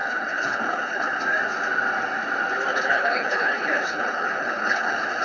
Sound effects > Vehicles
tram sounds emmanuel 16
tram, 23